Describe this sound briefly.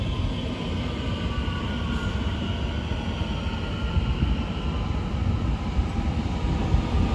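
A regional multiple-unit train running close past on the rails.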